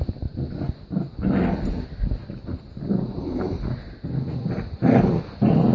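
Small dog making short, low play noises several times, loudest near the end, while it mouths and shakes a plush toy.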